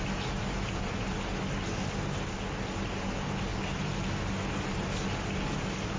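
Steady rain falling, an even hiss with faint scattered drips, over a low steady hum.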